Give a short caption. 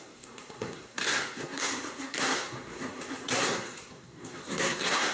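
Cardboard shipping box being opened: packing tape ripped off and the flaps pulled open in a series of short, loud tearing rasps.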